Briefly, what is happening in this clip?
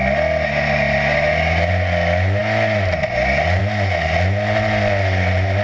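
BMW F800GS Adventure's parallel-twin engine under way, its revs rising and falling over and over as the rider works the throttle and gears.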